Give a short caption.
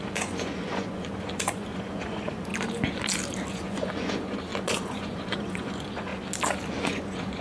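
Close-miked eating of puri and paneer butter masala: chewing with many sharp wet mouth clicks and crunches spread throughout, over a steady low hum.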